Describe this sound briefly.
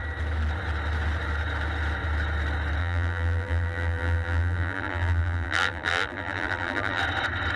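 Allis-Chalmers 160 tractor's three-cylinder diesel engine running steadily under way through snow.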